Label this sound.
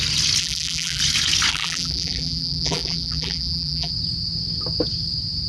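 pouring water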